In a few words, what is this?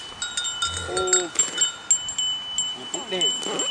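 chime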